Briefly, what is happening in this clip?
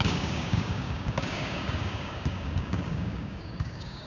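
Volleyballs being struck by hand and bouncing on the court floor: a run of sharp slaps, each with a long echo from the large hall.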